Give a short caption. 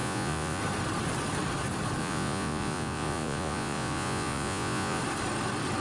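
Two Kubota DC70 combine harvesters running steadily as they cut lodged rice: an unbroken drone of their diesel engines and harvesting machinery.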